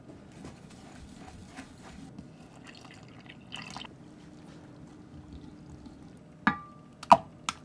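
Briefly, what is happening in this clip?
Kitchen sounds of making chocolate custard in a glass bowl.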